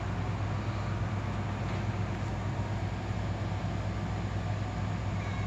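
Steady low hum with an even hiss that runs unchanged, with no distinct events.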